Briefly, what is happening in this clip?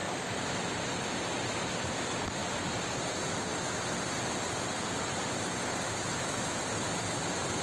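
Steady rushing of muddy floodwater pouring down a street after a cloudburst.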